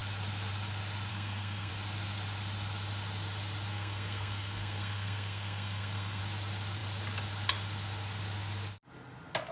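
Chopped strawberries and stone fruit sizzling in a hot, caramelising sugar in a frying pan as a spoon stirs them, over a steady low hum; the spoon clinks once near the end. The sizzling cuts off suddenly about nine seconds in, leaving a quieter room with a few light clicks.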